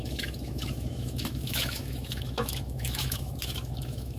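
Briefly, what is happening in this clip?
Muddy water splashing and dripping in irregular small bursts as hands work through the mud of a drained pond, feeling for fish.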